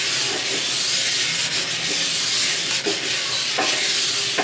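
A cloth pad wiping ghee over a nonstick pan: a steady rubbing swish.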